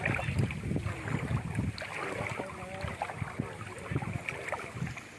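Shallow floodwater sloshing and splashing around a person's legs as he wades and works a fishing net, with wind on the microphone.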